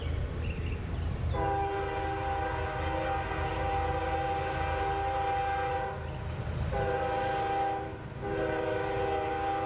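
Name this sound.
train horn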